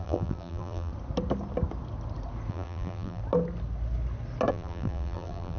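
A wooden spoon stirs a boiling cassava-leaf stew in a large aluminium pot, with soft sloshing and light taps. A little past halfway there are two sharp knocks of the spoon against the pot, about a second apart, each with a brief ring.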